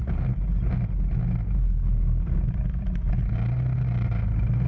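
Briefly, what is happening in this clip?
ATV engine running steadily as the quad rides over bare slickrock, with a constant heavy low rumble.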